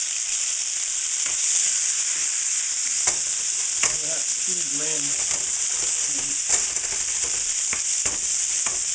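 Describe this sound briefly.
Diced chicken hitting very hot oil in a skillet and frying: a loud, steady sizzle that starts abruptly as the pieces go in, with a few light clicks through it.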